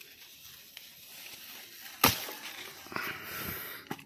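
Brinjal (eggplant) being plucked from the plant: a single sharp snap about one and a half seconds in, then a rustle of leaves and stems with a few small clicks.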